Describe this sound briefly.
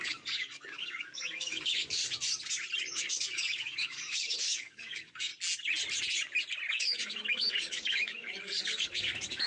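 A flock of budgerigars chattering together: a dense, continuous mix of many overlapping chirps and warbles.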